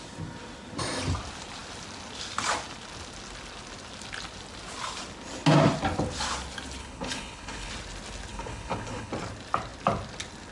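Glass pot lid set down with one loud clank a little past halfway, followed by light knocks and scrapes of a wooden spatula stirring chicken pieces in a pan of lightly simmering juice.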